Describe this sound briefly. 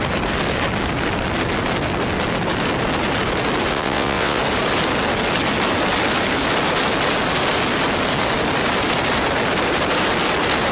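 Steady rush of wind over the microphone of a motorcycle-mounted camera riding at speed, with the motorcycle's running and road noise underneath.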